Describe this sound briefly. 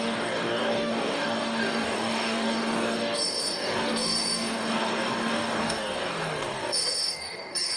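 A vacuum cleaner motor runs loud and steady.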